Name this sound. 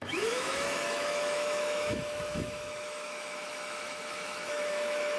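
vacuum cleaner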